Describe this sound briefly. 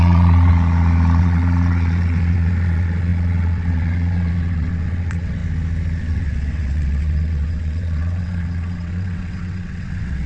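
Off-road 4x4 engines working at low revs as they crawl up a rocky gravel track.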